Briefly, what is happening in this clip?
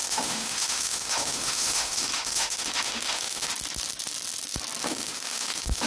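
Grain dry-roasting in a large iron pan over a wood fire, hissing and crackling as it is stirred and scraped with a long-handled ladle.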